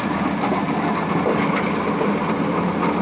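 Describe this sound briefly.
Fendt 818 tractor's six-cylinder diesel running steadily under load, driving a Dondi rotary ditcher as its rotor cuts a trench and flings out soil.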